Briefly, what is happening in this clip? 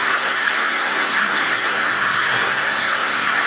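Capstan lathe running steadily with a hiss-like whir while a metal component is turned.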